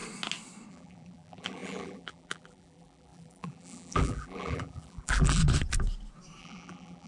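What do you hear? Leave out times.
Irregular handling noises: a thin metal tool scraping and clicking against a vintage He-Man action figure's hard plastic as a new rubber leg band is forced into the hip.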